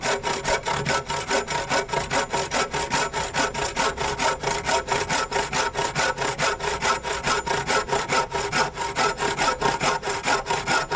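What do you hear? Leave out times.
A 16-inch hand bow saw cross-cutting a green ash pole in fast, even back-and-forth strokes.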